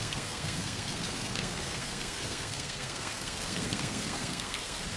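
Steady rain, a quiet even hiss with faint scattered drop ticks.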